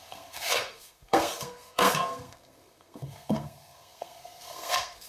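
Steel drywall taping knife scraping a tight skim coat of joint compound across drywall: about five strokes with sudden starts, some ending in a short metallic ring from the blade.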